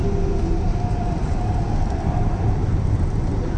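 Inside a Hyderabad Metro electric train carriage running at speed: a steady low rumble of wheels on track, with a faint whine that dies away about halfway through.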